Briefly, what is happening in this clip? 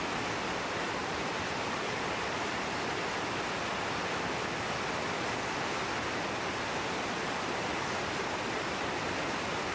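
Chattooga River whitewater rapids rushing over boulders.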